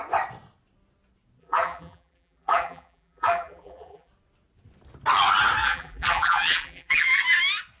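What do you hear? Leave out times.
A small dog and a cat scuffling: a harsh noisy stretch and a few short sharp sounds.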